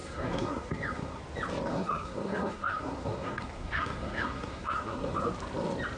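Belgian Malinois puppy growling and whining in play as it tugs at a rag, with a string of short, high, falling squeaks between rougher low growls.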